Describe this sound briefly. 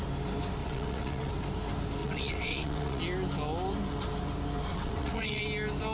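Steady low drone of heavy diesel engines heard from inside a silage truck's cab as it keeps pace with a John Deere 5830 self-propelled forage harvester chopping corn.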